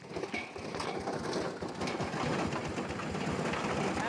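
Cassava being ground: a dense, irregular clatter of rattling and crunching.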